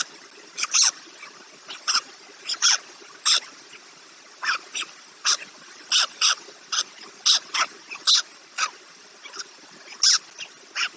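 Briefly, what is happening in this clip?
An animal calling over and over: short, sharp calls, sometimes single and sometimes in quick pairs or runs, coming at uneven gaps. A faint steady hum lies underneath.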